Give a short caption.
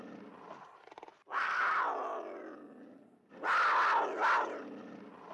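A run of loud animal calls.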